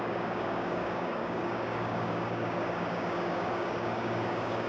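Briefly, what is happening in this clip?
A steady motor hum under a loud, even rushing noise.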